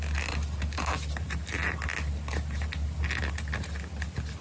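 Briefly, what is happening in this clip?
A small plastic toy unicorn figure and its tiny accessories being handled with long acrylic fingernails: irregular light clicks, taps and scrapes of nails on plastic. A steady low hum runs underneath.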